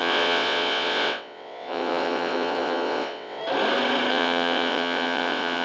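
The RC tank's newly fitted red gear motors and gearbox running under throttle in three bursts with short pauses between. Each burst rises in pitch as the motors spin up, then holds a steady whir.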